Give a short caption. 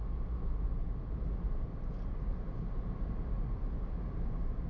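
A car driving along a road.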